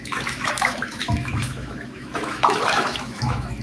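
Bath water sloshing and splashing as clothed legs in sneakers move through a full bathtub, in two bouts, the first starting just after the beginning and the second from about halfway through. Each bout ends in a dull low thump.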